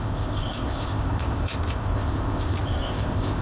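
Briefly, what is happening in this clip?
Light metallic clicks and taps of new rear brake pads and their thin metal shims being handled and pressed together by hand.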